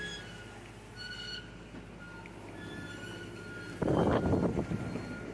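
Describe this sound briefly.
John Deere mini excavator's diesel engine running steadily while its bucket works soil.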